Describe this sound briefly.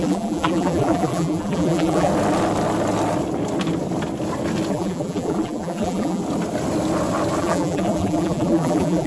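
SuxiDi 110V electric chicken plucker running steadily and loudly, its spinning drum tumbling a turkey against the rubber plucking fingers while a hose sprays water into the drum.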